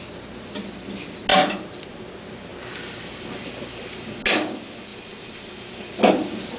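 Three sharp knocks of something hard striking, the first about one and a half seconds in, the next three seconds later and the last near the end, over faint room noise.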